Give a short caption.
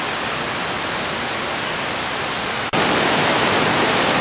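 Amicalola Falls, a tall cascading mountain waterfall, rushing: a loud, steady roar of white water pouring over rock.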